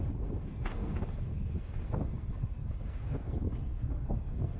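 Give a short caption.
Wind buffeting the microphone of a camera on a descending mountain bike, with the tyres rolling over dirt and frequent short knocks and rattles from the bike.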